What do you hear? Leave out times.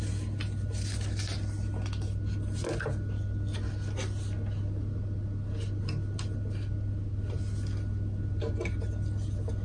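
Plastic LEGO pieces being handled and pressed together: scattered small clicks and rustles.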